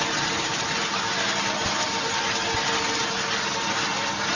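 Fried-snack production line machinery running steadily: an even mechanical hum with a few held tones over a hiss.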